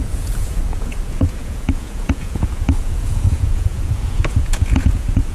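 Clear plastic bag crinkling and crackling in irregular sharp clicks as a snack is handled, over a low rumble of wind on the microphone.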